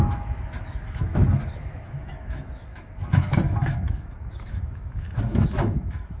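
Clunks and scrapes of the propane cylinders and their hold-down strap being handled in an RV's tank compartment, in four bursts over several seconds. The first, right at the start, is the loudest.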